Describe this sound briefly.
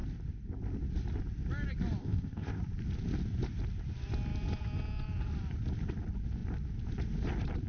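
Strong wind buffeting the camera microphone in a loud, steady rumble. People's voices call out briefly a few times over it.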